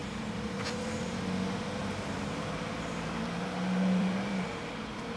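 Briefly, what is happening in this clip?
Street traffic.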